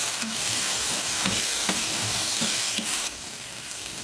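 Shiitake mushrooms sizzling in hot oil in a non-stick frying pan while being stirred with chopsticks, with short knocks of the chopsticks against the pan about twice a second. A little past three seconds in, the knocking stops and the sizzle turns quieter.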